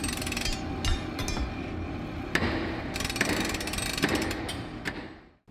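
Workshop tool noise: two runs of rapid mechanical rattling and several sharp knocks over a steady low rumble, fading out near the end.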